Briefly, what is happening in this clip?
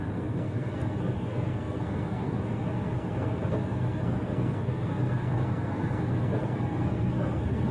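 Steady rumble of a train running along the track, heard from inside the carriage.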